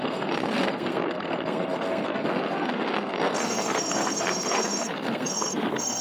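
Motorcycle on the move: steady wind rush over the microphone with the engine running underneath. A thin high whistle comes and goes about three and a half seconds in and again near the end.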